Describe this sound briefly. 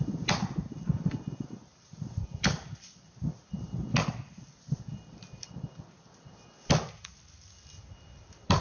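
Helko Werk Tasmanian felling axe chopping into a standing tree trunk.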